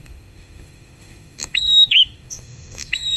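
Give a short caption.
Prenjak calling repeatedly.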